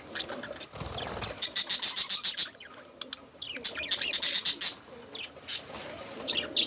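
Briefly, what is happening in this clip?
A pair of budgerigars chattering: a steady run of short sharp chirps and clicks over low wavering cooing.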